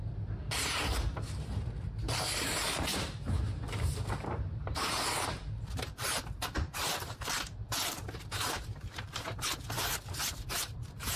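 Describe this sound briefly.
A kukri blade is rubbed back and forth along a wooden block.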